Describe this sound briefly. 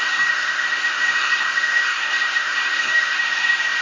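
Small handheld hair dryer running steadily: a high, even motor whine over the rush of blowing air.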